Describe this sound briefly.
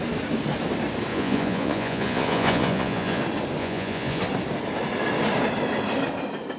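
Tank cars and gondolas of a CSX mixed freight train rolling past: a steady rumble of wheels on rail with sharp clacks.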